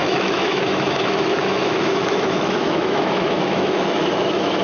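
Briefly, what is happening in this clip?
Magimix food processor with its S-blade running steadily, churning soaked oat flakes and dates into a thick paste.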